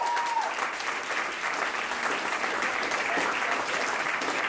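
A crowd of guests applauding, with dense clapping that eases slowly. A few held cheering voices die away within the first second.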